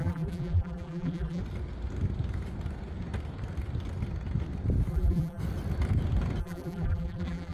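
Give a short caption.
Wind rumbling on the microphone of a moving bicycle, with scattered knocks and rattles from the bike as it rolls over the road.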